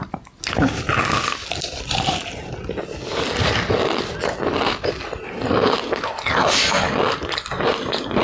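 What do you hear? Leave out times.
Green freezer ice being bitten and chewed close to a clip-on microphone: a dense run of crisp crunches and crackles, with a few short pauses between mouthfuls.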